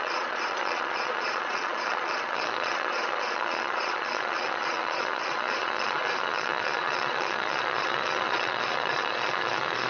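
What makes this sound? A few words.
milling machine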